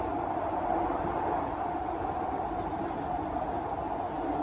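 Inside the car of a Kawasaki–CSR Sifang C151A metro train running at speed: a steady rumble of wheels on rail and car noise, even in level throughout.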